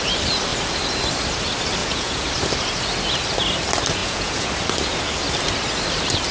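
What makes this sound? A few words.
birdsong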